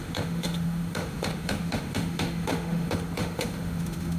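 A metal tool repeatedly striking the locking ring of a fuel pump assembly on a plastic fuel tank to turn it: about a dozen sharp metallic knocks that stop about three and a half seconds in. A steady low hum runs underneath.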